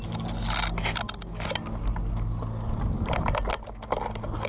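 Close handling and gear noise on a body-worn action camera: irregular clicks, knocks and scrapes over a steady low hum.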